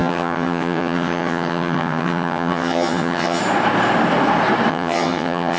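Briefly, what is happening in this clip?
A CrossCountry Voyager diesel multiple unit runs into the platform and passes close by. Its underfloor diesel engines make a steady low drone under a loud, even rush of noise.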